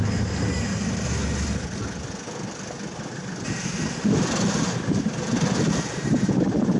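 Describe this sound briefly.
Open safari vehicle's engine running as it drives slowly along a dirt track, with a low hum that swells and eases, over rumbling road and wind noise.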